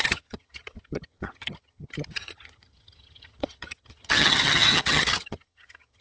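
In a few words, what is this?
impact wrench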